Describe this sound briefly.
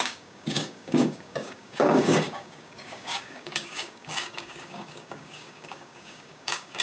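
Irregular clinks, knocks and rubbing as an antique amplifier's wooden cabinet is taken apart by hand on a tabletop: metal hinges, screws and wooden panels handled and set down.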